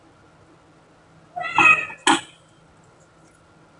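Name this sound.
cry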